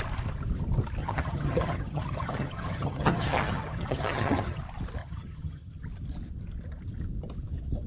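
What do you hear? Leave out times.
Wind buffeting the microphone in uneven gusts, with water splashing against the hull of a fishing kayak on choppy water.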